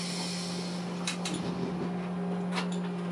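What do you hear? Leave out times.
Škoda 15TrM trolleybus standing with a steady electrical hum and occasional clicks.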